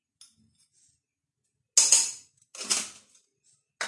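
Glass spice jars being handled on a tiled kitchen counter: after a quiet start, four separate clattering knocks and clinks in the second half as a jar is put down and another picked up.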